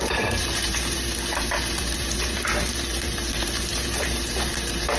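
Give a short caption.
Chopped cabbage sizzling steadily as it fries in oil in a pan, with a few light knocks.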